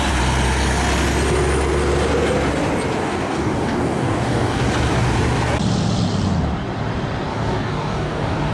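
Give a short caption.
Heavy truck engine running low as the truck drives slowly past.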